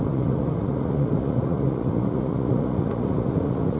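Steady tyre and wind noise inside the cabin of a Renault ZOE electric car cruising at about 80 km/h, with no engine sound. A light, evenly spaced ticking from the turn signal starts about three seconds in.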